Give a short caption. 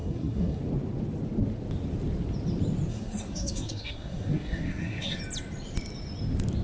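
A low, rolling rumble of thunder runs throughout.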